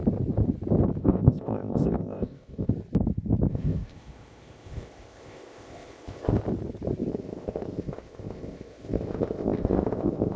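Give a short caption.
Wind buffeting the microphone in irregular gusts, surging and easing.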